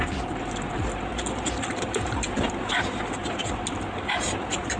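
Close-miked eating sounds: chewing and slurping of instant noodles with scattered wet smacks and short clicks of a metal fork in the bowl, the sharpest click a little after four and a half seconds in.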